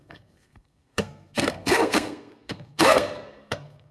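Impact gun running 22 mm lug nuts onto a wheel's studs in a few short bursts, the tool spinning up and winding down with each trigger pull.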